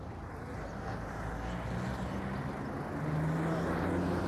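Street traffic: a motor vehicle passing close by, its engine hum and road noise growing louder toward the end.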